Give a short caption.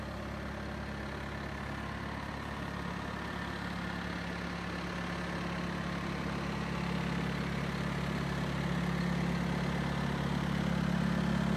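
John Deere 6130M tractor's 4.5-litre four-cylinder diesel idling steadily.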